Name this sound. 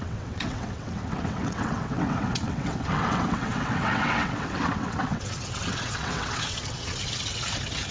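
running water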